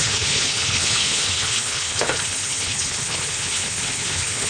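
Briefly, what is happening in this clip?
Ground meat and tomato sauce sizzling steadily in a frying pan as it is stirred, with a few sharp clicks of the utensil against the pan.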